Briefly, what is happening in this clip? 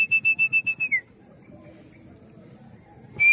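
A pea whistle blown in four long, trilling blasts.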